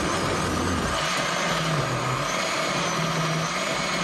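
Oster countertop blender running steadily, puréeing a liquid marinade of toasted chiles, tomatoes, onion and beef stock; the motor's hum dips briefly midway as the load churns.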